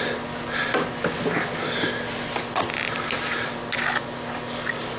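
A few faint, sharp clicks and light taps from small fly-tying hand tools being handled at the vise, such as scissors and a bodkin. The loudest click comes a little under three seconds in.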